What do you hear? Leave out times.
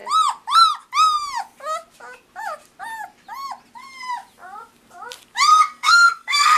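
Two-week-old puppy crying.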